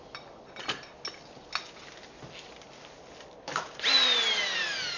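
Cordless drill being fitted with a drill bit: a few small clicks, then the drill runs with a whine that falls steadily in pitch as the keyless chuck is tightened on the bit, followed by two short bursts near the end.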